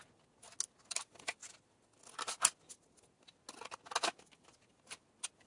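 Scissors cutting through a folded sheet of paper: faint, short snips in several separate bursts.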